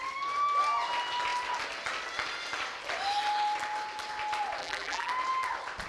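Congregation applauding and cheering, with several long high-pitched whoops held over the clapping.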